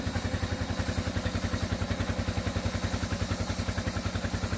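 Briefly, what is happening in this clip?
Large band sawmill running as a mango wood slab is fed through the blade: a loud, steady mechanical drone with a fast, even pulsing from the drive.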